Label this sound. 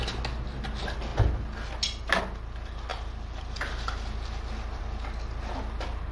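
furniture handling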